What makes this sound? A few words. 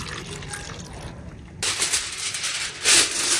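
aluminium foil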